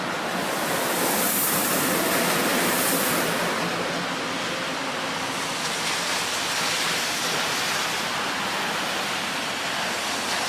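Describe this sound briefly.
Siemens Taurus electric locomotive, running on its own, passing at speed.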